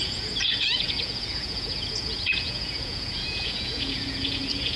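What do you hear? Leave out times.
Wild birds chirping and whistling in short calls over a steady high-pitched hum.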